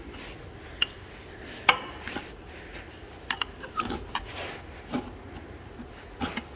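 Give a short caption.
Flat-blade screwdriver prying and working a cover up off its studs: faint scattered clicks and scrapes, with a handful of sharper taps.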